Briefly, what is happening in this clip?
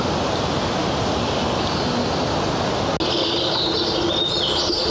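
Steady rush of running water from a shallow woodland stream.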